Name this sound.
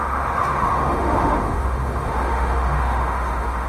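pouring liquid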